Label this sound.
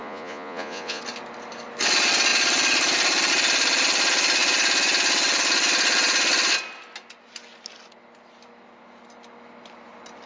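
impact wrench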